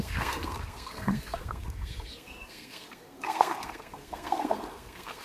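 Shallow floodwater splashing and sloshing in a few irregular bursts as a man wades and lifts a fine gill net out of it. A low wind rumble on the microphone fades out after about two seconds.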